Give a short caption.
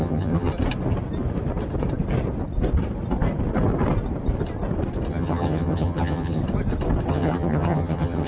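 Open WWII-style military Jeep driving along a lane: engine running under load with wind and road noise, and frequent short knocks and rattles from the bodywork over the rough surface.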